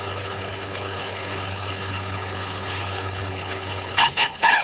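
Eclipse aircraft inertia starter, salvaged from a P-40 Warhawk, whining steadily as its flywheel and planetary gearing spin at speed. About four seconds in the whine cuts off with a few sharp clatters as the starter is engaged. Near the end the 1948 Harley-Davidson panhead V-twin fires and runs loudly with rapid pulses.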